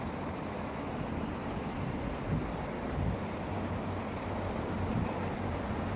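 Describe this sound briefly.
Steady outdoor background noise: wind buffeting the phone's microphone over a low, steady hum.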